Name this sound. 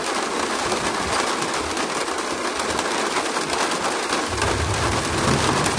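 rain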